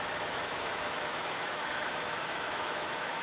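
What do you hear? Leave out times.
Kubota L3301's three-cylinder diesel engine running steadily.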